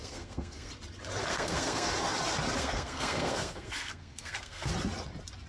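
Cardboard box and the plastic sleeve around a potted holly rustling and scraping as the plant is pulled out, with a few dull thumps.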